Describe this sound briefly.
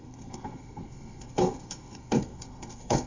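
Irregular sharp clicks and taps of a small precision screwdriver and loose screws against a hollow plastic RC boat hull as the screws are worked out, with a few louder knocks now and then.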